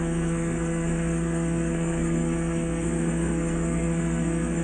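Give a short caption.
Steady electrical mains hum with a faint hiss: background noise of a VHS tape transfer, brought up when the quiet audio was normalised.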